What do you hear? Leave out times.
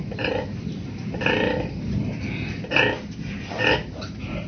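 A nursing sow and her suckling newborn piglets grunting.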